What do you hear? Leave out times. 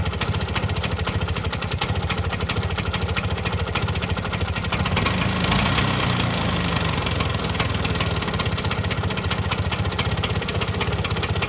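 Two-stroke single-cylinder engine of a Bajaj Classic scooter running steadily at idle while its carburettor idle screw is turned with a screwdriver to set a normal idle speed, slow but not so slow that it stalls.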